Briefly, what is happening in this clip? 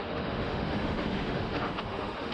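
Santa Cruz electric mountain bike ridden over a rough dirt trail: steady tyre and wind noise with dense rattling and knocks from the bike over the ground.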